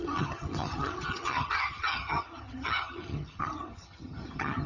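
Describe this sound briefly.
Dogs barking, short barks coming in a few clusters.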